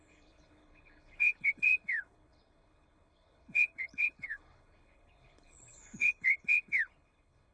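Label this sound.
bird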